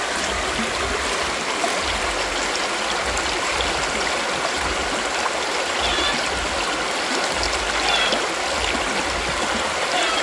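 Shallow rocky stream rushing and gurgling over stones and around boulders, a steady flow of water.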